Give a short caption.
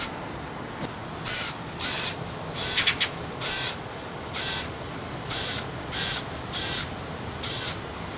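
Northern mockingbird fledgling giving its begging call over and over.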